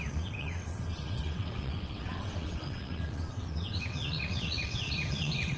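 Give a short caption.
A songbird singing.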